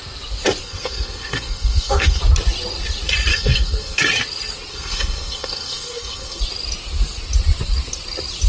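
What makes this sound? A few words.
digging tool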